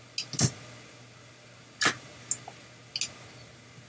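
About six sharp clicks of a computer mouse and keyboard at work, spaced irregularly, the loudest about half a second in.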